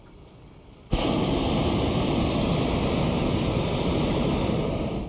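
Hot air balloon's propane burner firing one blast of about four seconds, switched on sharply about a second in and cut off sharply near the end, a loud, even rush of flame heating the air in the envelope.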